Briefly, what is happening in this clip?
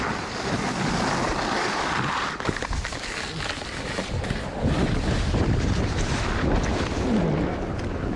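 Skis sliding and scraping over packed snow, with wind buffeting the microphone.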